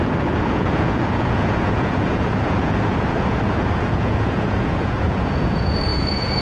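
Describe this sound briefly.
Passenger train coaches rolling slowly past with a steady rumble.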